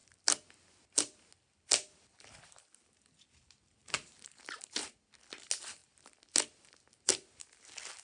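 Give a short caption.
Hands kneading, squeezing and stretching a large mass of thick, bubbly slime.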